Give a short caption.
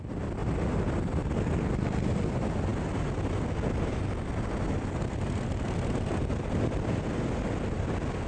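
Vintage Harley-Davidson V-twin motorcycles riding at road speed, heard from a camera on a moving bike: a steady engine rumble under heavy wind noise on the microphone.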